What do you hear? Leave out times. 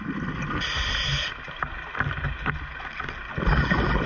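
Underwater sound of a scuba diver breathing through a regulator.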